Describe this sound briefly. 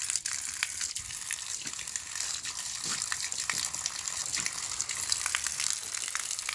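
Water from a garden hose pouring steadily onto a muddy puddle, with a constant splashing hiss and many small irregular splatters.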